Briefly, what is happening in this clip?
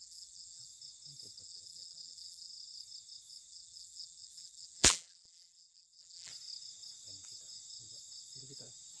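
A night chorus of crickets keeps up a steady pulsing trill.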